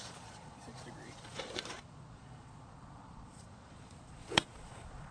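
A golf club striking the ball on a short pitch shot: one sharp click about four seconds in.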